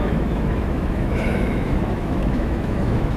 Pl. de la Gare, Grenoble, France - 1,2,3 Soleil
Devant la gare de Grenoble, jeux d'enfants, les bruits de la ville.
11 September 2022, 17:42